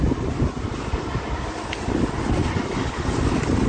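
Wind buffeting the microphone outdoors: an uneven low rumble with a faint steady hiss and no clear event.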